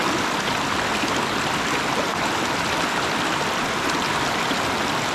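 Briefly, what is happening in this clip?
Shallow, stony river running over rocks: a steady, even rush of flowing water.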